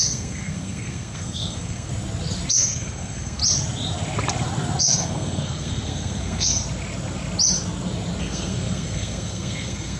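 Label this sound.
bird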